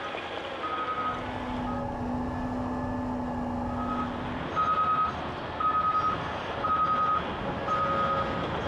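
Caterpillar 994K wheel loader's diesel engine running under load, with a reversing alarm beeping about once a second, faint at first and loud from about halfway through. A steady low hum sits under it for a few seconds early on.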